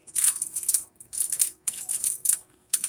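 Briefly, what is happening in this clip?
Knife spreading cream cheese over a halved French loaf: a run of short, irregular scraping strokes.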